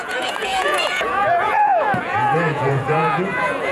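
Many overlapping voices of players and spectators shouting and calling out at a youth football game, with a few sharp clicks in the first second.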